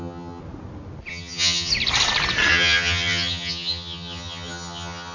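A horse whinnying once, loud and high, starting about a second in, then sliding down in pitch and trailing off over about two seconds, over faint outdoor background noise.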